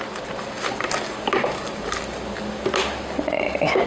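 Silicone spatula stirring thick cream cheese in a plastic food processor bowl and scraping the bottom: faint scrapes and a few light knocks against the bowl, a cluster of them near the end.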